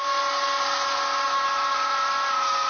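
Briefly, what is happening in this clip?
Router mounted under a router table cutting a groove in a pine board with a 3/8-inch grooving bit.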